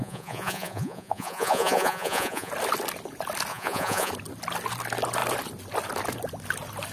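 A hand swishing and scrubbing a plastic toy cement mixer truck in a basin of muddy, sudsy water, with irregular splashing.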